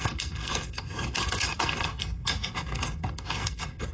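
Light, irregular clicks and scratches of fingers working a cap screw with a brass washer against a plastic shell, with the loudest clicks about one and a half seconds in.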